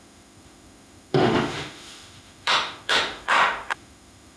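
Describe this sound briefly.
Mallet knocking the glued joints of a wooden frame together.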